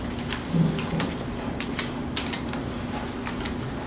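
Irregular light clicks and snaps of leaves being stripped by hand from pink rubrum lily stems, over a steady low hum.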